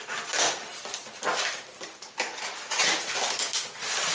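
Box cutter slicing through packing tape and scraping along a cardboard box seam: a series of short scraping strokes, the loudest about half a second in.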